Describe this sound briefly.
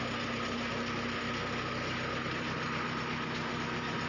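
Belt-driven wire-cut brick machine running steadily, its clay mill churning and its V-belts and pulleys turning, with a steady high whine over the machinery.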